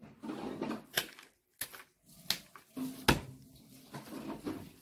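Ground meat and chopped onion being kneaded by hand in thin plastic gloves in a plastic bowl: irregular wet squelching and squishing with a few sharp slaps, the loudest about three seconds in.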